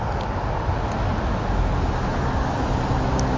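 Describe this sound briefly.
Street traffic: motor vehicles passing with engine hum that rises and falls in pitch, over a steady bed of road noise.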